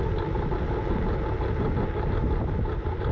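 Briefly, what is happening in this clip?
Scooter ride over road: a steady rumble and rush of noise with a steady hum running through it. It is lower and uneven.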